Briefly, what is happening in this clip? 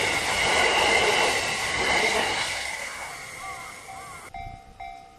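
Japanese level-crossing warning bell ringing in a steady repeating clang while E235 series Yamanote Line electric trains pass.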